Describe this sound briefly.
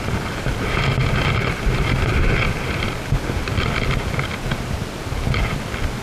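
Outdoor ambience by a pond: a low, uneven wind rumble on the microphone under a steady high-pitched drone that fades and returns.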